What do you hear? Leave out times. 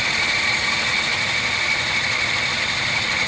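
1939 Cadillac V16's L-head (flathead) engine idling steadily.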